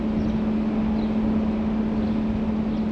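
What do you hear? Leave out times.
EP20 electric locomotive approaching slowly at the head of a passenger train, with a steady low electrical hum and a low rumble, over wind rumbling on the microphone.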